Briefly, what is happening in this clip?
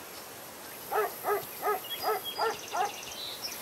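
A songbird singing two runs of quick, repeated clear notes over faint steady outdoor background.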